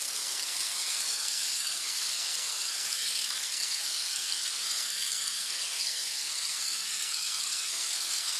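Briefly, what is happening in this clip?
Pressure washer spraying water against a car's bodywork: a loud, steady hiss of spray that starts abruptly and shifts in tone as the jet sweeps across the surface.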